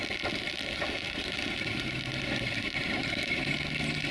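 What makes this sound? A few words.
diesel locomotive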